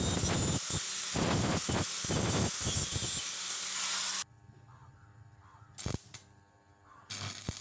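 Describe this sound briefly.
Steel plates knocking and clinking.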